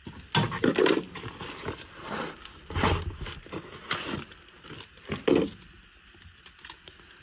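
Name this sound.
paper wrapping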